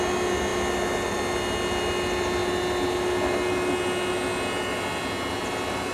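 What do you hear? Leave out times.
TD96/2 level crossing barrier drives raising the booms after a train has passed.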